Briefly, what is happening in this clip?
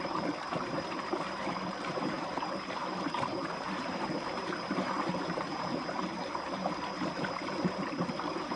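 Stream running over rocks, with splashing as a plucked duck is scrubbed by hand in the water; a steady high-pitched tone runs through it all.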